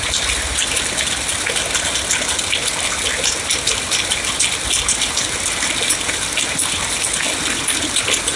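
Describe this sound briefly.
Steady rain falling, with many distinct drops ticking and spattering close by over a constant hiss.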